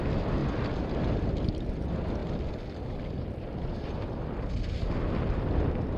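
Wind buffeting a helmet-mounted camera's microphone during a fast mountain-bike descent, a continuous low rumble mixed with knobby tyres rolling over a dirt and gravel trail.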